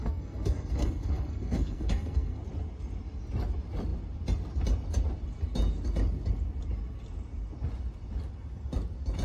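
Freight train of container flat cars rolling past: a steady low rumble with frequent, irregular clicks and clanks from the wagons.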